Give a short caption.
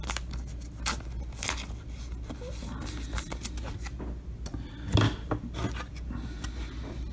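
Trading cards and a thin plastic wrapper strip being handled: soft rustling and sliding, with a few sharp clicks and snaps.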